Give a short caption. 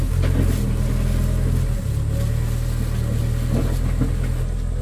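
A steady, low engine drone.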